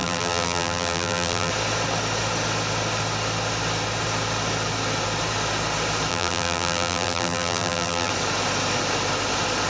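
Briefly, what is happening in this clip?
Steady drone of a light aircraft's piston engine and propeller in cruise flight, heard from inside the cabin of a chase plane, with a strong low hum underneath.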